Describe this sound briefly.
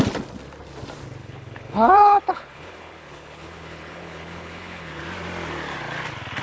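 Enduro dirt bike engine revving hard again and again, its pitch sweeping up and down as it is worked along a rough trail.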